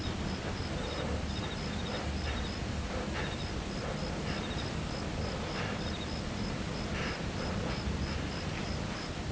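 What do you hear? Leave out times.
Night ambience of crickets chirping in a steady, evenly repeating pattern over a low hiss.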